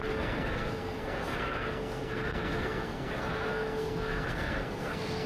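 High-pressure jet-wash lance spraying water onto a motorcycle: a steady hiss of spray that swells and fades about once a second, over a steady hum.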